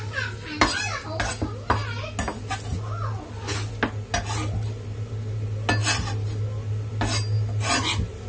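Large kitchen knife knocking and scraping on a wooden cutting board as minced chicken is scraped off into a bowl: about ten separate knocks and scrapes at uneven intervals, over a steady low hum.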